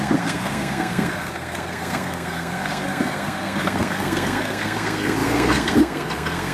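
Lifted Jeep Wrangler YJ's engine running slowly under load as it crawls over boulders, its low hum wavering in pitch. A single sharp knock sounds near the end.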